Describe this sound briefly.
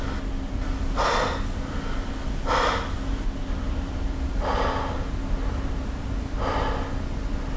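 A man breathing hard in startled gasps through an open mouth.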